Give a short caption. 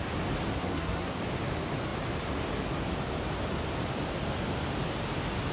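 Waterfall and stream cascades rushing heavily, a steady loud roar of falling water after heavy rain.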